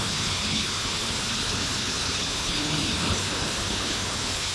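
A self-serve car wash's high-pressure rinse wand spraying water onto a car's roof and windows: a steady hiss of the water jet over a low, even hum.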